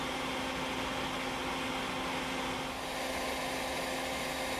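Bee vacuum, a hose-fed bucket vacuum, running with a constant hum as its hose sucks honeybees out of a hollow pine tree cavity.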